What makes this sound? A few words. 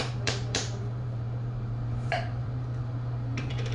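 jar lid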